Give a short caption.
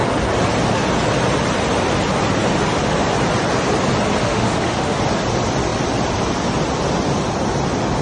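Rushing water of a mountain stream cascading through a rocky gorge: a steady, even rush of noise.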